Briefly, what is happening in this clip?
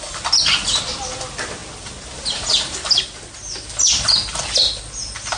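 Sparrows chirping in short, sharp calls throughout.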